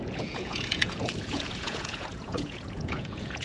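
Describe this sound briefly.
Wind buffeting the microphone over lapping water.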